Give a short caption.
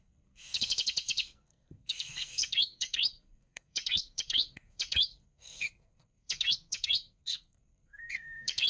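Bar-winged prinia (ciblek) singing.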